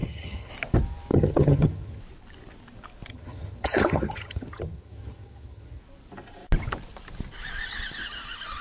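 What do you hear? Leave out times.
Water splashing and sloshing around a kayak, with scattered knocks and thumps against the boat, while a hooked largemouth bass fights at the side.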